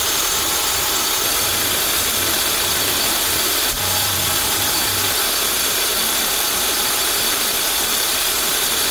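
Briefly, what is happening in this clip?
SIEG X3 CNC mill spindle running at about 2700 rpm while an end mill cuts a round pocket into a metal block: a steady machining noise.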